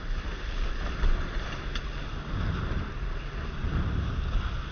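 Wind buffeting the microphone and water rushing and splashing along the hulls of a Dart 18 catamaran sailing at speed: a low, uneven rumble under a steady hiss.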